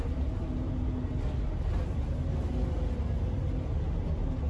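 Scania OmniCity bus's diesel engine running, heard from inside the passenger saloon: a steady low rumble with an engine tone that eases down slightly near the end.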